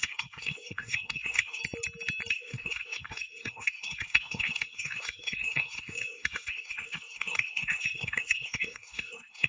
2022-01-14-tongue-held-bell-2
Holding a metal bell by its tongue, I’m rhytmically shaking it to make this sound. Reminds sleigh bells a bit. Sound of a couple of links joining the tongue to the bell body is prominent.
Recorded with Redmi Note 5 phone, denoised and filtered bogus sub bass in Audacity.
metal-bell, small-bell, jingling, sleigh, bell, rhythmic